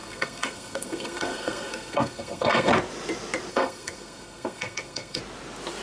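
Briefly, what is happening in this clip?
Plastic spork stirring tea in a ceramic mug, clinking against the sides in light, irregular clicks.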